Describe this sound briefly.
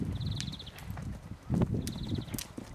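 Hoofbeats of a dun pony trotting on a sand arena surface.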